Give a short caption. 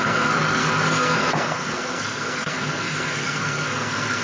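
Large horizontal band sawmill running with a steady whir and a constant whine over a hiss.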